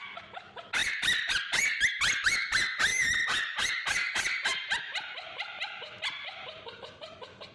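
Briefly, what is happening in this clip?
Male Bichon Frise whimpering.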